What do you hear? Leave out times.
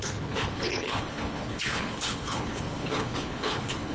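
A person eating close to the microphone.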